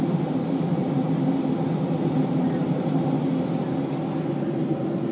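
Steady drone of an airliner cabin in cruise: the jet engines and the rush of air over the fuselage make an even hum with a few faint steady tones.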